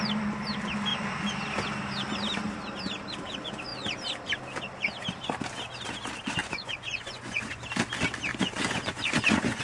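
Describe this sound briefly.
A pen of young chicks peeping continuously, many short, high, falling peeps overlapping one another, with a few sharp knocks in between.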